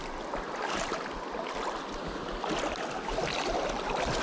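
Shallow river water running and splashing, with a few small splashes in the water.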